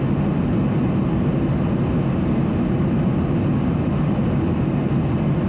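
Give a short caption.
Steady cabin noise of a Boeing 737-800 in flight, heard from a window seat: an even, unchanging drone of its CFM56 jet engines and airflow, heaviest in the low range.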